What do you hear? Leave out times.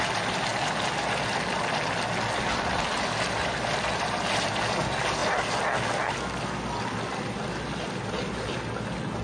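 Sauce sizzling and bubbling in a non-stick kadai.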